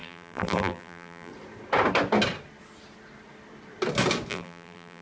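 Pool balls being played on a coin-operated pool table: a sharp click of the cue tip on the cue ball, then a loud clack of the cue ball hitting a red. The potted red drops into the pocket and knocks through the table's ball-return channel, giving louder rattling knocks about two and four seconds in.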